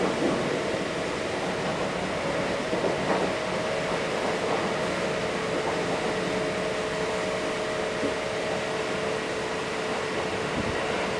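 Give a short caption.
Inside a Kintetsu 1230 series electric train running at speed: a steady rumble and hiss of wheels on rail with a couple of steady humming tones, broken by a few brief louder clatters.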